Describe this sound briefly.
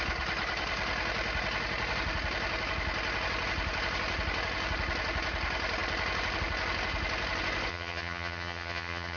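High-compression diesel engine converted to spark ignition for woodgas, running steadily with an even firing beat while its ignition timing is set by hand, moving the pickup coil to around 13° before top dead centre.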